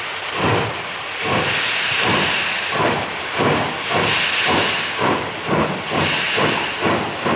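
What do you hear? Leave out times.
Ty3-2 steam locomotive starting a freight train: a steady hiss of steam.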